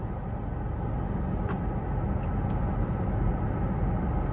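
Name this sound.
car interior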